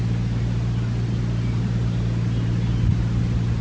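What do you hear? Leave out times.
A steady low mechanical hum, like an engine or motor running at a constant speed, with a few brief low bumps.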